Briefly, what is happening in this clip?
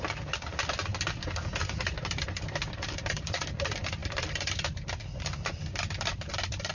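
Plastic protein shaker bottle being shaken hard to mix clear whey isolate powder into water: a fast, continuous clicking rattle.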